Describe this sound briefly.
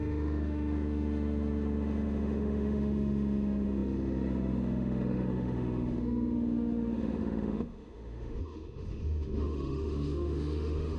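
Caterpillar 3406E inline-six diesel in a Peterbilt 379, tuned to 1000 hp, running hard through straight stacks.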